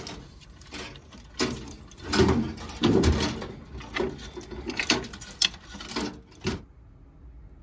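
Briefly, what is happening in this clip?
Metal-on-metal clanks, clicks and scraping of a wrench and fittings as the gas valve is spun off a Weil-McLain boiler's gas piping.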